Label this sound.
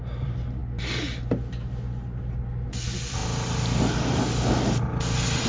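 airbrush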